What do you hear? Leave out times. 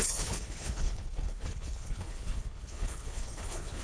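Mixed freight train cars (boxcars, covered hoppers and centerbeam flatcars of lumber) rolling past at speed: a steady rumble of steel wheels on rail with a run of clicks as the wheels cross rail joints.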